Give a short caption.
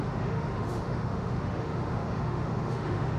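Steady low rumbling background noise with no clear rhythm, and a few faint ticks.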